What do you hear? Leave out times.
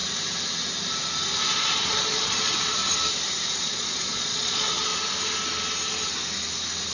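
Bandsaw running with a steady hiss, cutting a bark-covered branch into pointed wooden stakes.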